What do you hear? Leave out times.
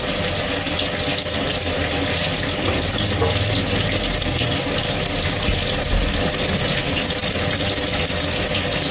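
Water pouring steadily from a Midea top-loading washing machine's inlet into its tub as the machine fills.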